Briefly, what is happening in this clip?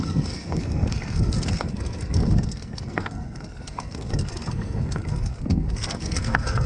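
Mountain bike's knobby tyres rolling fast over a dirt and gravel trail: a steady crunching rumble broken by many sharp clicks and knocks as the bike rattles over the ground.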